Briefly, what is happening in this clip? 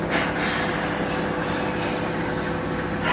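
Steady hum and whir of electric fans in a large hall.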